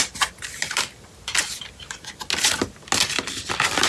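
Tarot cards being handled on a tabletop: irregular light clicks, taps and papery slides as cards are picked up and laid down.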